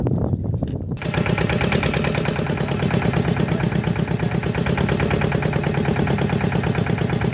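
A boat's engine runs steadily with a rapid, even chugging. About half a second in it becomes abruptly louder and harsher.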